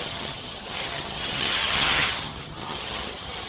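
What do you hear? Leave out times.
Soft rustling over a steady background hiss.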